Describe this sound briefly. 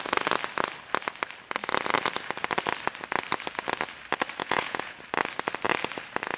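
Consumer fireworks.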